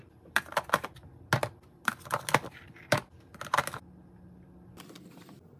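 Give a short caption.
Small dry food items, saltine crackers and hard dog biscuits, clicking and clattering as they drop into clear plastic and glass storage containers: many sharp ticks and taps in quick succession, broken by a few longer, denser stretches of clatter.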